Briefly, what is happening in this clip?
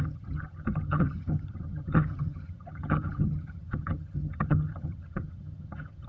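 Choppy sea slapping and knocking irregularly against a plastic kayak's hull, over a steady low rumble of water and wind.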